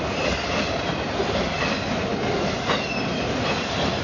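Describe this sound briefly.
Autorack freight cars of a CSX train rolling past at speed, a steady loud rumble of steel wheels on rail with clicks over the rail joints and brief high wheel squeals.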